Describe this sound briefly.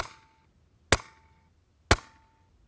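Ten shots from a Daystate Red Wolf .22 PCP air rifle firing slugs.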